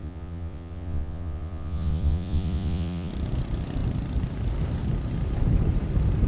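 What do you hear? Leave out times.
Wind rumbling on the microphone and road noise during a bicycle ride.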